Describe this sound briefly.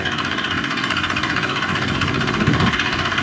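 Kubota RT155 power tiller's single-cylinder diesel engine running steadily with a fast, even chug as it hauls a loaded trailer through deep mud.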